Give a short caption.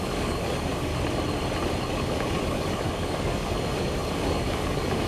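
Vehicle engine running while driving along a dirt track.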